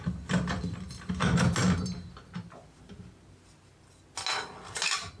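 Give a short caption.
Homemade bending rolls being worked by hand to roll sheet metal into a tube: spells of metallic clinking and rattling from the rolls and the sheet, several times, with quiet gaps between.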